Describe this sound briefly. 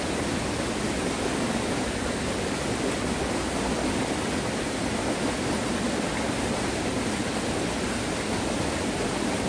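Steady rushing of a mountain stream running high after days of heavy typhoon rain, white water pouring over rocks.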